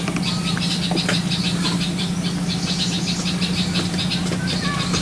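Outdoor ambience: a steady low hum under fast, high chirping pulses, about eight to ten a second.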